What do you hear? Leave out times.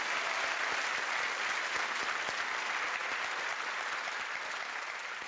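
Large studio audience applauding.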